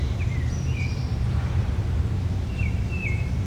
Soundscapes > Urban
Field recording in the botanical garden of Rio de Janeiro. Date: 2025/12/01 Time: 9 am Recorder: Rode Wireless Pro w. internal microphones